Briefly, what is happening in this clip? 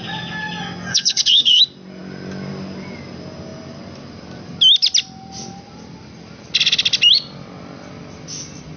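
Bird-training mix of songbird sounds.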